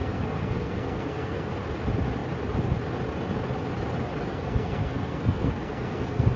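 Steady low rumble with a hiss over it, continuous background noise like a running motor or fan.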